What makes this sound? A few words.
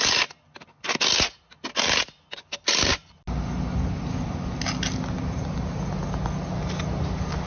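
impact wrench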